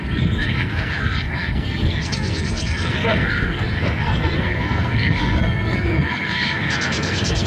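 Marsh ambience: many birds calling and chattering at once, with a rapid buzzy trill about two seconds in and again near the end, over a low steady rumble.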